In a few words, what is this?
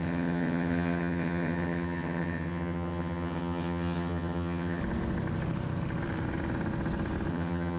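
dirt bike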